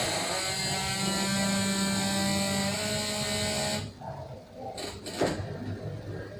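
Electric adjustable bed's backrest motor running for about four seconds as it raises the head end, its pitch shifting a little partway through, then stopping. Two sharp clicks follow about a second later.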